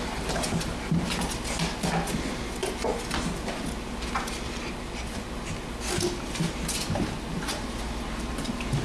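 Golden retriever puppies, four to five weeks old, playing: scattered taps, knocks and scuffles of paws and claws on a plastic slide and toys.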